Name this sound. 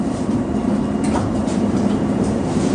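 tram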